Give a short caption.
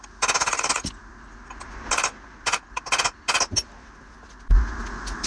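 Metal tools and parts clinking and rattling in quick clusters while a Husqvarna 365 Special chainsaw's flywheel is worked off.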